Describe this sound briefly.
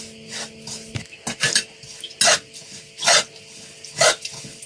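Slotted metal spatula knocking and scraping against an aluminium karahi while stirring sugar into oil.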